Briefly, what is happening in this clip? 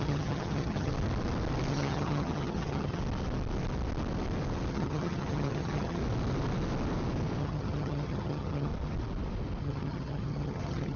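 Honda automatic scooter's engine running at highway speed, a steady low drone under a loud rush of wind noise.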